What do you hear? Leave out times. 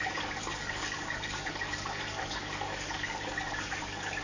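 Fish tank water circulating: a steady trickling and bubbling with many small drips and pops, over a steady low hum from the tank's equipment.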